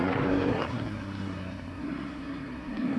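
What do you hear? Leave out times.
ATV engine running while being ridden along a rough trail, its pitch rising and falling several times as the throttle is opened and eased.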